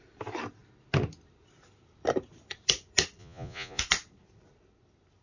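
Food storage containers handled on a table, their lids snapped and clicked shut: a series of about seven sharp clicks and knocks, coming quickest between about two and a half and four seconds in.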